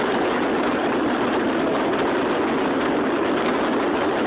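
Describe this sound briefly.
Fireworks finale: a dense barrage of bursts that runs together into one steady, loud roar, with no single bangs standing out.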